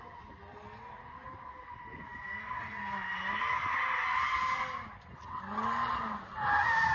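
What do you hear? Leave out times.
Nissan 370Z NISMO's naturally aspirated V6 revving up and down again and again as it drifts, its rear tyres squealing in a long, steady skid.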